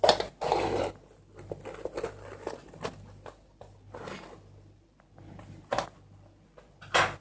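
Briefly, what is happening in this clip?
Taps and scuffs of a Yorkshire terrier's dog shoes on a laminate floor as it walks, scattered and uneven.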